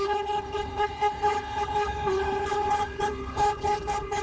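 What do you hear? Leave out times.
Lorry air horns sounding.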